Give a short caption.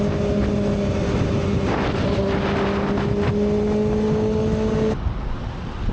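Sport motorcycle engine cruising steadily in fifth gear at highway speed, a constant engine drone at nearly level pitch over the rush of wind and road noise.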